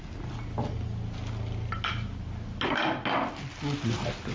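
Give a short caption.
Scattered knocks and light clinks of pottery tools being handled and set down on a worktable.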